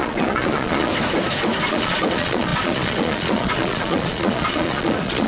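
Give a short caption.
Three-cylinder Stork Hesselman engine running steadily, with a dense, continuous clatter of ticks and knocks from its valve gear and moving parts.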